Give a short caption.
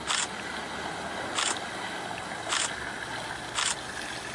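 Water splashing as a bicycle rides through a shallow flooded ford.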